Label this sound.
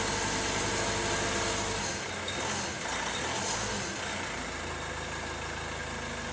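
vehicle engine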